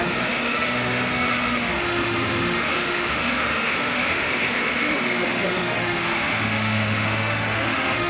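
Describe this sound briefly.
Mitsubishi Fuso 220 PS diesel truck engine working hard at low speed under load on mud, its pitch stepping up and down with the throttle, with a steady high whine above it.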